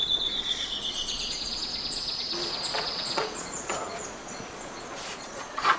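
Forest insects trilling: one steady, finely pulsed high trill, then a second, higher trill from about one and a half seconds in that stops just past halfway, over faint forest ambience.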